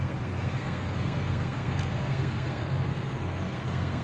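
Steady low rumble of a vehicle running nearby, with a faint click about two seconds in.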